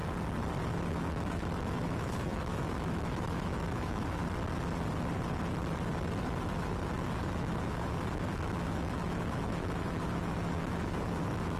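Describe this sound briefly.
BMW G310RR motorcycle's single-cylinder engine running at a steady cruising speed, with a constant hum and wind rushing over the microphone.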